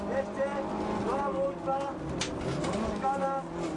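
Car engine heard from inside the cabin, running under load. Its note drops briefly around the middle and climbs again as the car lifts off and accelerates, with a sharp click a little after halfway.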